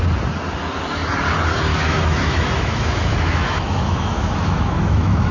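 Street traffic: a steady rumble of road vehicles, with a swell of noise from one passing near the middle.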